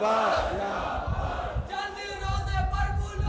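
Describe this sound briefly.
A loud crowd of men chanting and shouting slogans in unison.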